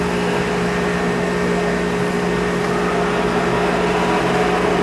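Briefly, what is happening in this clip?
Steady mechanical hum: a low constant drone with a fainter higher tone over an even hiss.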